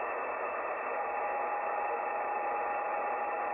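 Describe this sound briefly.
Shortwave static from a software-defined radio tuned between stations on the 20-meter amateur band in upper sideband: a steady hiss with the muffled, narrow sound of an SSB filter.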